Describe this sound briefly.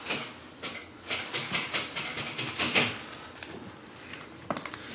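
Cardboard box and its plastic wrapping being handled: crinkly rustling with a few sharp knocks and bumps, the loudest late on.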